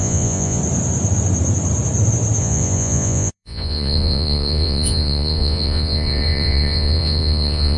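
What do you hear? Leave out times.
Crickets singing: a steady, high-pitched continuous trill.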